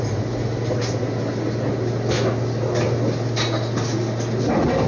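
Steady low hum of a Class 230 D-Train's Ford diesel engines and traction equipment, heard from inside the carriage at low speed. A single loud thump comes near the end.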